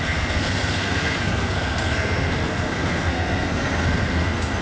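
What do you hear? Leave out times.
Amtrak Superliner bilevel passenger cars rolling past on steel rails as the train leaves the station.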